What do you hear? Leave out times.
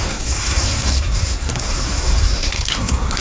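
Aerosol spray-paint can hissing in short bursts as lines are sprayed onto a brick wall, with scattered crunchy clicks under a steady low rumble.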